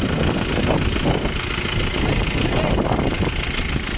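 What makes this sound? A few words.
car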